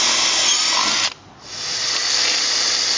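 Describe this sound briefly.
Cordless drill with a long bit running at full speed with a steady whine, boring a hole through a plastic radiator scoop.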